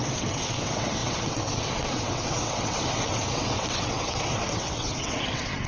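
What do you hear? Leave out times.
Wood fire burning in an open grill.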